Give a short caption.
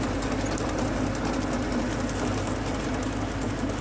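Tractor engine running steadily while a tractor-drawn onion digger works through the row, its rod-chain conveyor rattling and clattering as it shakes soil off the lifted onions.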